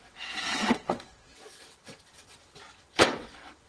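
A wooden drawer box being turned over by hand, a short scrape of wood in the first second, then set down on a wooden pallet workbench with one sharp knock about three seconds in.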